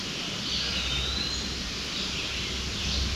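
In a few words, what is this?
bird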